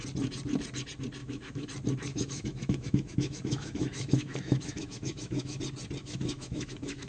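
Scratch-off lottery ticket's coating being scraped off with a small red scratcher, in quick, rapid back-and-forth strokes.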